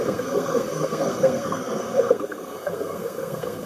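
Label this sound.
regulator bubbles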